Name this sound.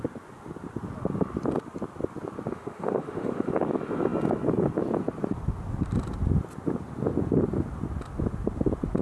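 bird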